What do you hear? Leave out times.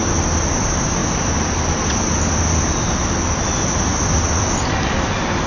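A female hummingbird's little squeaky chips, short and high, coming in scattered runs while she drinks at a nectar feeder. Under them a steady high-pitched insect trill, with a few sharp clicks.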